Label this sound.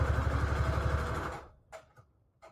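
sewing machine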